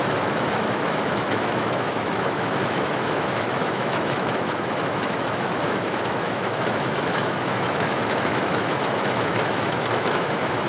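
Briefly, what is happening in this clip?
Steady rain falling on a corrugated tin roof.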